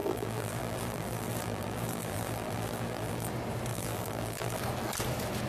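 Hands wrapping electrical tape around a wiring harness: quiet handling with two sharp clicks about four and a half and five seconds in, over a steady low hum.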